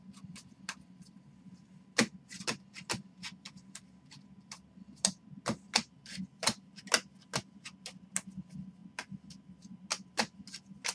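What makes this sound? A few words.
trading cards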